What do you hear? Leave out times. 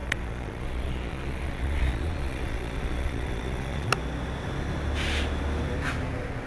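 Irisbus Citelis 18 articulated city bus standing with its engine idling: a steady low rumble.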